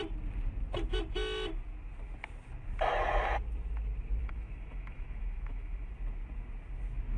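Car horns honking in traffic: a quick run of short toots about half a second in, then a half-second honk about two and a half seconds in, over the steady engine and road rumble heard inside a moving car.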